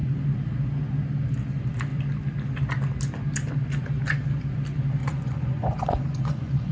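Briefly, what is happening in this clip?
A puppy lapping thin milky food from a ceramic bowl: many small quick wet licks.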